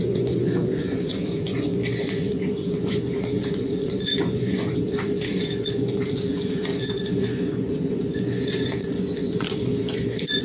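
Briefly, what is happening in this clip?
Cats eating wet food from ceramic bowls: faint chewing and lapping with many small clicks, and a few sharper knocks against the bowl.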